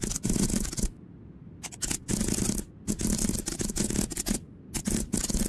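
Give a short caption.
Computer keyboard typing.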